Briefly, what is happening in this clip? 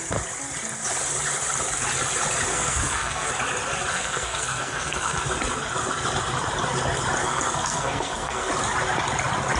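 Shallow water moving and splashing around a phone held half under the surface, recorded by the phone itself inside a waterproof pouch.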